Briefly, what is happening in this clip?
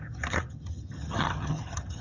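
A picture-book page being turned by hand: a few crisp paper crackles and rustles.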